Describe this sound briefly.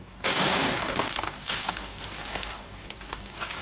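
Water poured from a large plastic bottle into a stainless-steel stockpot.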